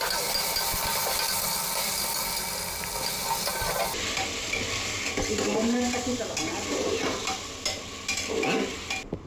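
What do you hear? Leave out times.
Taro root pieces sizzling in hot oil in an aluminium pressure cooker, stirred with a metal spatula that scrapes and clinks against the pot many times.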